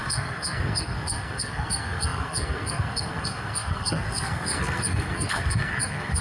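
A small animal chirping a short, high, falling note over and over, about three or four times a second, over a low rumble.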